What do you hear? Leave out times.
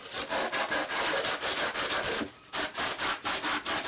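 Styrofoam being sanded by hand with Norton 60-grit sandpaper gloves: a continuous run of quick, scratchy rubbing strokes that sounds horrible.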